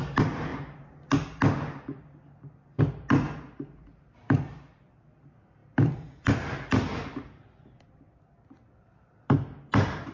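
Wooden mallet striking a chisel to chop out a housing in a length of timber: about a dozen sharp knocks, mostly in close pairs, with pauses between.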